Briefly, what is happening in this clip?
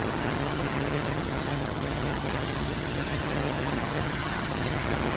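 Ocean surf breaking on a sand beach.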